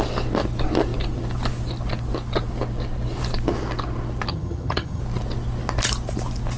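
A mouth chewing a piece of crunchy edible chalk up close: a run of irregular crisp crunches and clicks, a few louder than the rest.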